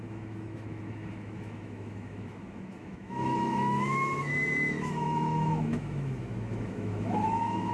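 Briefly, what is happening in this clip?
Srigala ('wolf') whistle exhaust on a Daihatsu Gran Max pickup's petrol engine, giving a wolf-like howling whistle as the truck is driven and accelerates, heard from inside the cabin.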